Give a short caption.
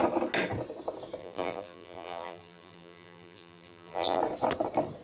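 Shards of a broken ceramic mug being moved on a hard tabletop, clinking and scraping in two short bursts.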